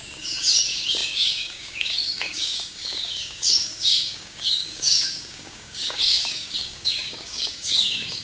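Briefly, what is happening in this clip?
Birds chirping and twittering without pause in quick, high overlapping phrases, over a faint low steady hum.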